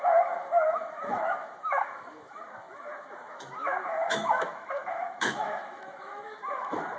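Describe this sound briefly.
Hunting hounds baying and yelping in chorus while running a deer through the woods.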